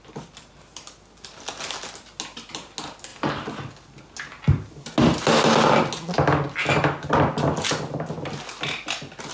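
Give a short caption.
Plastic packaging crinkling, with scattered light clicks and knocks from wooden table legs and plastic caps being handled and fitted.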